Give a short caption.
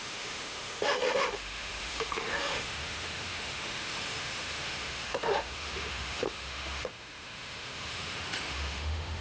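Clam meat and green peppercorns sizzling in a hot pan while a metal spatula stirs them.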